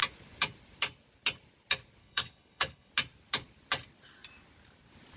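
Hammer tapping on a socket held against the new ball joint of a Nissan Juke's lower control arm (wishbone), driving it into place. About ten sharp, evenly spaced metal strikes, a little over two a second, stopping about four seconds in.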